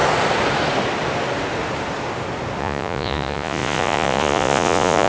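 Sea waves washing onto the beach: the surf eases off in the middle and builds again with the next wave.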